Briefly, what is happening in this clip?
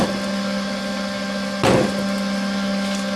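Steady low electrical hum under scattered knocks and clatters of a silicone spatula stirring and scraping thick, half-cooked hot-process soap paste in a ceramic slow-cooker crock.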